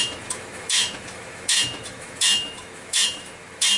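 A small-engine valve on a Briggs and Stratton 3.5 hp engine is being struck down hard onto its seat again and again, a little under a second apart. Each strike is a sharp metallic clack that rings briefly. This is done forcefully so the valve face marks a visible contact line against the seat.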